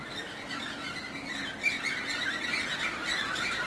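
Steel wheels of a 5-inch gauge ride-on train squealing on the track, a high wavering squeal that cuts off suddenly near the end.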